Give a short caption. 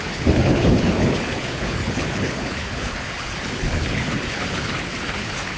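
Steady rain falling, with low rolls of thunder rumbling several times.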